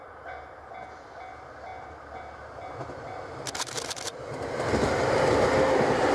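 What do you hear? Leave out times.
Electric commuter trains passing at speed, first a JR East E231 series EMU. It is faint as it approaches.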